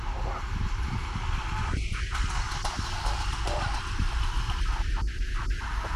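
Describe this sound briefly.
Street background of road traffic going by, with a steady low rumble of wind on the microphone.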